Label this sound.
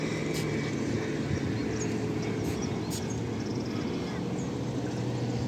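ambience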